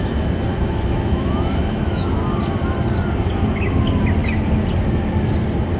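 A deep, steady low rumble, with a bird's short falling chirps repeated about once a second high above it.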